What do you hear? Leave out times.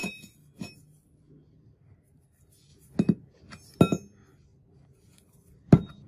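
Flat steel plate, a cut-out axe-head blank, being handled and set against a concrete floor.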